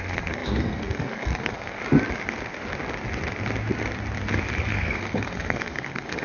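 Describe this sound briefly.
Rain falling on the street: a steady hiss of many fine drops.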